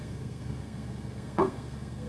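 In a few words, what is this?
hand knocking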